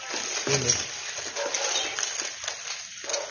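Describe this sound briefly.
Sisig with egg sizzling and crackling on a hot sizzling plate over a gas flame, a steady spitting hiss.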